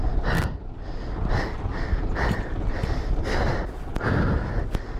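A person breathing hard and fast close to the microphone, a string of short heavy breaths about one or two a second: out of breath from exertion at high altitude.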